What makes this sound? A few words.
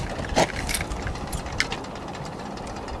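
pouring water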